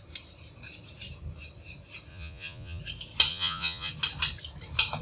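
Hand whisk beating a liquid egg-and-milk custard mixture in a steel bowl: quick rhythmic metal clinks and swishes, about five strokes a second, growing louder a little past halfway.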